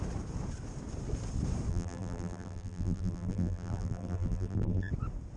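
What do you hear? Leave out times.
Wind rushing over the microphone of a skier's action camera while skiing fast down soft, tracked powder, with the skis hissing through the snow.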